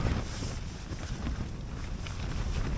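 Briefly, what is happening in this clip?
Gale-force wind gusting against the tent and hitting the microphone: a heavy, uneven low rumble that swells and eases.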